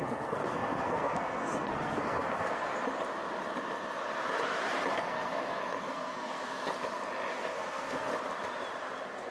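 Steady rolling noise of wheels running over pavement, with many small clicks and knocks from the rough surface.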